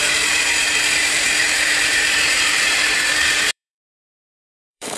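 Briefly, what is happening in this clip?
Steady hiss of an electric welding arc on a steel vessel nozzle.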